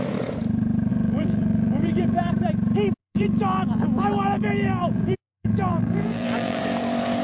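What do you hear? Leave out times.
Small single-cylinder scooter and mini-bike engines at a street drag race.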